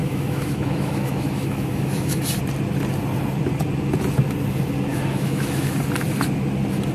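A parked car's engine idling with a steady hum. One light knock about four and a half seconds in comes from a book being pushed into the small wooden library box.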